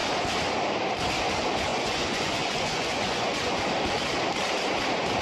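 A traca valenciana, a long string of firecrackers hung above the street, going off in a fast, unbroken crackle of bangs as the fire runs along the string. The barrage stays loud and even.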